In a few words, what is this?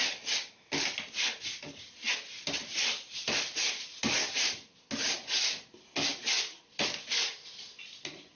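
trowel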